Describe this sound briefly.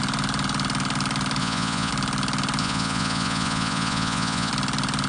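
Homemade Stirling engine running steadily, turning its CD flywheel and spinning a small alternator through plastic gears.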